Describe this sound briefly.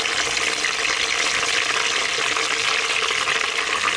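Curry leaves frying in hot coconut oil: a steady sizzle.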